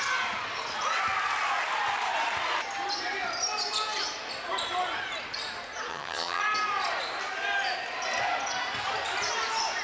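Live basketball game sound in a gymnasium: a ball bouncing on the hardwood court and short sneaker squeaks over continuous crowd chatter, all echoing in the hall.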